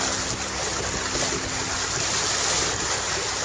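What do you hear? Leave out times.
Steady rushing of wind and sea water on a sailing trimaran, with wind buffeting the microphone.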